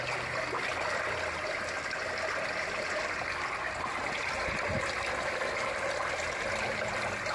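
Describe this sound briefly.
Water running and trickling steadily in an aquaponics fish tank.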